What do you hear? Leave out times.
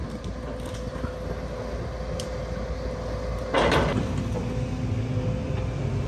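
Excavator engine and hydraulics running while an MDE Scorpion S1600 grab crushes and breaks demolition debris. Sharp cracks and crashes come in clusters.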